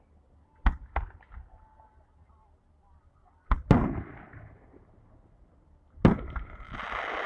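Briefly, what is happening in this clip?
Aerial fireworks shells bursting.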